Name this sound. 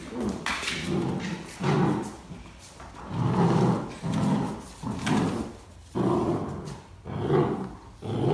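dog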